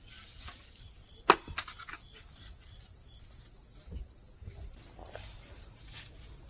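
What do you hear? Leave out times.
Steady high chirring of insects, likely crickets, with scattered sharp knocks and clicks from handling or work.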